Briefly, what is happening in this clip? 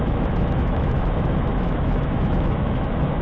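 Steady flight-deck noise of an Airbus A320 on final approach: a loud rush of airflow with a low engine rumble beneath it and a faint steady hum.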